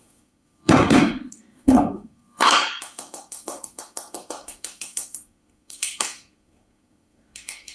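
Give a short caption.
Close-up handling of kinetic sand and plastic sand molds: short crunchy scrapes and crumbling of the sand, with several hollow knocks.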